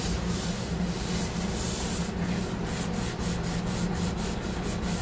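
Wet rag rubbed back and forth over a wooden tabletop, wiping chalk paint into the grain as a stain. After about two seconds the rubbing turns into quick, even strokes, about five a second.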